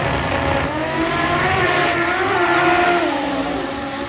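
Two drag racing cars launching off the line and accelerating hard down the strip at full throttle, the engine pitch rising through the run. The sound peaks about three seconds in and fades as the cars pull away.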